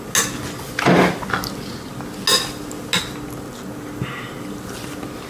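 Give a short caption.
Plastic spoon knocking and scraping against a stainless-steel bowl in a few scattered clinks.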